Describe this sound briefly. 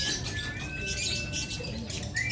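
Lovebirds chattering in a rapid, unbroken high-pitched stream, with several long drawn-out whistles that slide up and down in pitch over it.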